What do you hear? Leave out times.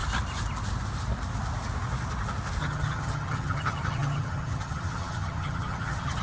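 A dog panting rapidly in several spells, over a steady low rumble.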